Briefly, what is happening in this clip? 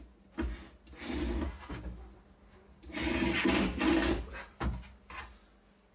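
Scraping and knocking of a unit being worked into the opening of a small wooden cabinet, much like a drawer sliding.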